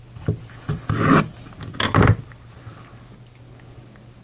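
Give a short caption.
Santoku kitchen knife slicing a tomato on an end-grain wooden cutting board: scattered soft cuts, rubs and taps of the blade on the wood.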